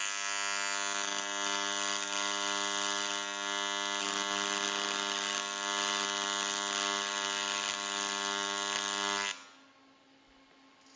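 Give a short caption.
AC TIG welding arc on aluminum.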